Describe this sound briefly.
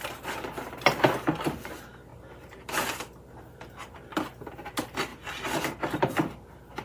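Cords and a plastic plug being handled behind a desk as a power cord is pushed into a power strip: scattered clicks, knocks and rustling.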